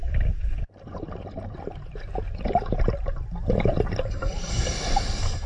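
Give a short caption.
Scuba diver breathing underwater through a regulator.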